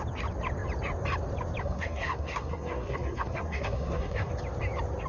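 A flock of meat chickens peeping and cheeping, many short high calls, several a second, overlapping, over a steady low rumble.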